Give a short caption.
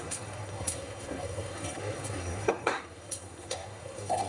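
A steel ladle stirs lotus stem and potato pieces through sizzling masala in a pressure cooker, scraping and clinking against the pot many times.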